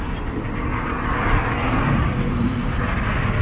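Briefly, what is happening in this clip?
Road traffic noise on a city street, a steady rumble that swells and fades.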